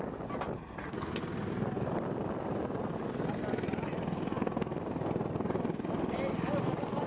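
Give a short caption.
V-22 Osprey tiltrotor flying with its nacelles tilted up.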